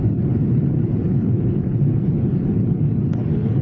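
Airliner cabin noise in flight, a steady low rumble.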